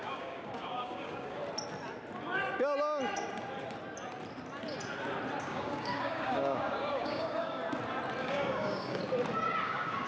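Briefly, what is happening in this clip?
Gym crowd chatter during a youth basketball game, with a basketball bouncing on the hardwood floor throughout.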